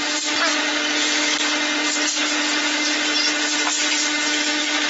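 A few faint taps and light rubbing of wood as a wooden birdhouse is handled on a workbench, over a steady low hum.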